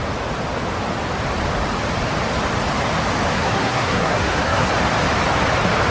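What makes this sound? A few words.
ambient noise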